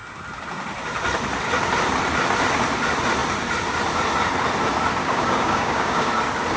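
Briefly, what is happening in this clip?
Two electric passenger trains passing through stations at speed, one after the other.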